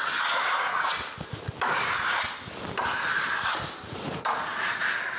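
Steel trowel scraping over a wall of fresh lime spatula plaster in repeated strokes, each ending in a sharp click as the blade leaves or springs off the surface, roughly every half second to a second. This is the plaster being scratched and roughened to give it a worn concrete look.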